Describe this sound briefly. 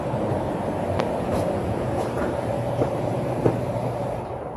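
Small hard wheels of a loaded platform cart rolling over a concrete sidewalk in a steady rumble, with a couple of sharp knocks.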